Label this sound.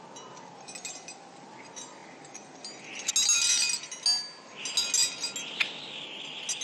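glass prisms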